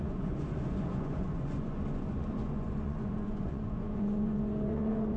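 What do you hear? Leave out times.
Tuned Mk7 Golf GTI's turbocharged 2.0-litre four-cylinder heard from inside the cabin, pulling under throttle.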